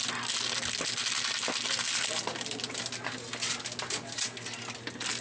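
Small plastic bag holding a brake master cylinder repair kit being handled and crinkled, dense for the first couple of seconds, then lighter rustles and clicks with one sharp click about four and a half seconds in.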